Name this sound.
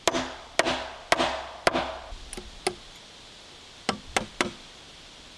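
hammer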